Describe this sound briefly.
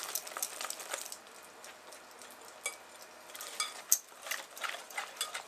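Wire whisk stirring cake batter in a glass bowl, scraping and clicking against the glass.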